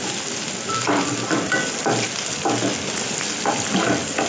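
Sliced onions, garlic, green chillies and curry leaves sizzling in shallow oil in a non-stick kadai, frying toward brown, while a wooden spatula stirs them, scraping and knocking against the pan several times a second in an uneven rhythm.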